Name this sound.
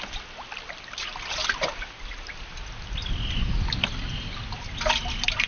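water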